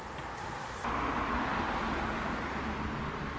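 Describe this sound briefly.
Town road traffic.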